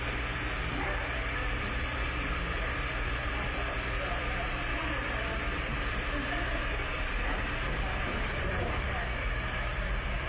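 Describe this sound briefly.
Steady rushing background noise of a hair salon, with faint distant voices.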